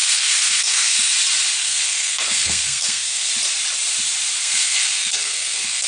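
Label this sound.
frying food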